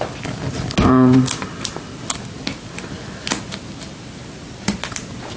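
Scattered small clicks, taps and rustles of handling: a plastic team bag (card sleeve) being worked open while the handheld iPod that is recording is gripped and bumped. The loudest click comes right at the start, and a brief vocal sound comes about a second in.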